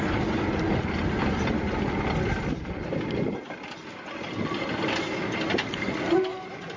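Small steam tank locomotive and its coach rolling slowly past, wheels rumbling and clacking over the rails. The noise drops sharply about three and a half seconds in, and a brief loud tone sounds a little past six seconds.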